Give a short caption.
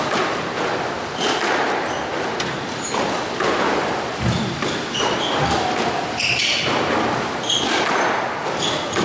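Squash rally.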